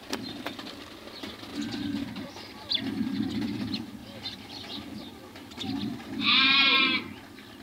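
Grey francolins (teetar) in a pen making soft low calls, with one loud call of under a second about six and a half seconds in that falls in pitch at its end.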